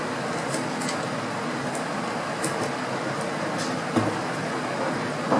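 Small metal clicks and knocks as an air rifle's action is turned over and handled on a tabletop during disassembly, with a knock about three and a half seconds in and a louder clatter near the end, over a steady background hum.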